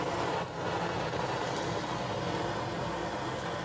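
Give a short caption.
Handheld butane blowtorch burning with a steady hiss as its flame sears the scaled skin of fish fillets for skin-seared sashimi.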